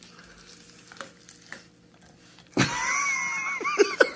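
Goldendoodles play-wrestling on carpet, faint rustling at first. About three seconds in, a sudden loud, high-pitched whine starts, wavering in pitch over a breathy hiss, and breaks into a few short sharp yips near the end.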